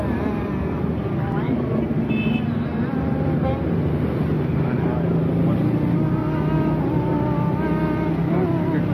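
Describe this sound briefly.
Indistinct voices of several people talking in the background over a steady low rumble.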